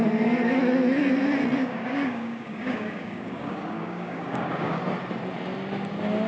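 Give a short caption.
Several autocross buggy engines racing on a dirt track, each revving up and dropping back again and again, with more than one car heard at once.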